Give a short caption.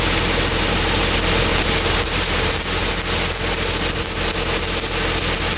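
Shielded metal arc (stick) welding on a 4-inch steel pipe joint: the electrode's arc crackles and sizzles steadily as the bead is run, over a steady low hum of running machinery.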